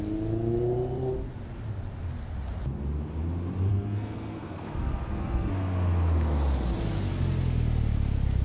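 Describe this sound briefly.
Turbocharged 1.8-litre four-cylinder of a MKIV Volkswagen Jetta GLI, breathing through a 3-inch turbo-back exhaust, accelerating hard in a take-off. Its note climbs in pitch, drops at each gear change and climbs again, over several separate runs with abrupt cuts between them.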